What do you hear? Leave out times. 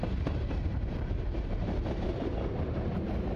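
Freight cars of a long mixed freight train (centerbeam lumber flatcars, boxcars and autoracks) rolling past close by: a steady rumble and clatter of steel wheels on the rails.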